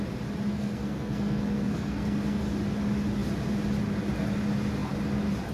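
MTR M-Train standing at a platform with its doors open: a steady low hum over the rumble of the train and station, the hum stopping shortly before the end.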